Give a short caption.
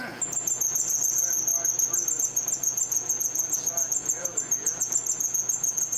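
A milling machine's end mill cutting a groove in aluminum bar over the motor's steady hum.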